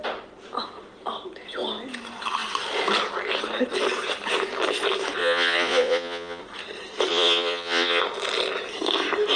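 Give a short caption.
Several women's voices talking, played back from a video clip, with light laughter.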